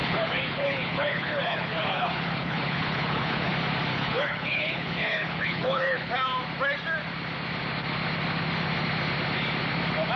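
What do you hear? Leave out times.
A dune buggy engine idling steadily, a constant low hum with a dense noisy rush above it, which the demonstrator says is running off a water fuel cell. Indistinct voices talk over it now and then.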